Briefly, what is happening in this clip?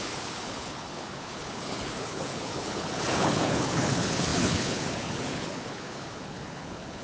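Ocean surf: a steady wash of breaking waves that swells and ebbs slowly several times.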